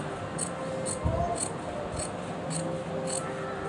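Large fabric scissors cutting through stiff canvas paper (tailoring interlining) along a drawn curve: a steady run of short, crisp snips, about two a second.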